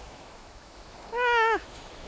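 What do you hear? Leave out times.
Small sea waves washing in over a sandy shore.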